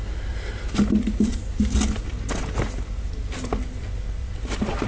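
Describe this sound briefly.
Ten-day-old baby rabbits scrabbling and hopping on the bedding of a cardboard-box nest, with a hand rummaging among them: irregular light taps, scratches and rustles.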